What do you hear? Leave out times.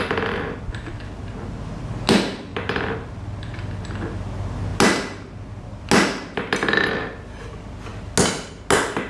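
Hand hammer striking a red-hot steel rebar bar on an anvil while forging it to shape.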